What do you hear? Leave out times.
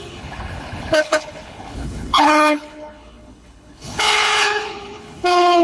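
Horns of several British trains sounding one after another: short blasts that step between two or more pitches, repeated many times, with the rumble of passing trains beneath.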